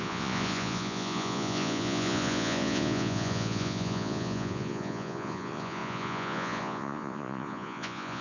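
Small pickup truck's engine running steadily at idle, loudest about two and a half to three and a half seconds in and then slowly getting fainter.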